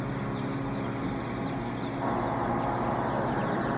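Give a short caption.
A large flock of young chicks peeping continuously, many small high chirps overlapping, over a steady low hum.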